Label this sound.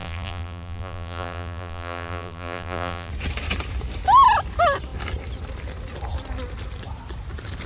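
monkey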